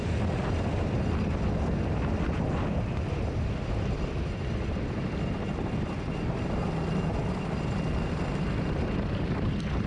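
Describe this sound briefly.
Racing kart engine running hard and heard onboard, its note rising and falling as the kart laps, under a constant rush of wind and road noise.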